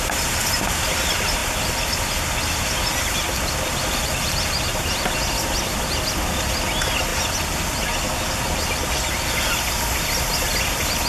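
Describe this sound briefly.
Outdoor pond ambience.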